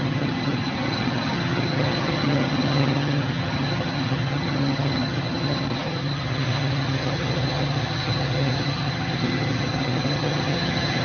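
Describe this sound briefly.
Amtrak passenger train passing close by at street level: the steady rumble of the passenger cars.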